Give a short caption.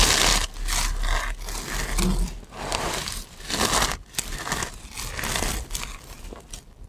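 Hands squeezing and crumbling a pile of thin soap shavings and flakes, a crisp crunching crackle that comes in repeated squeezes with short pauses between them.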